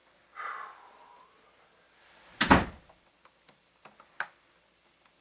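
A door closes with one deep thud about two and a half seconds in, after a short creak about half a second in. Light, scattered clicks of typing on a laptop keyboard follow.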